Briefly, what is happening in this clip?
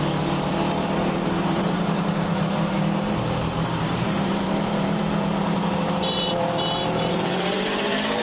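Car engines heard from inside one of two racing cars, a Mitsubishi Lancer Evolution X among them.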